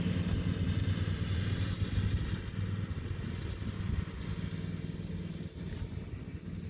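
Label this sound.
lawn mower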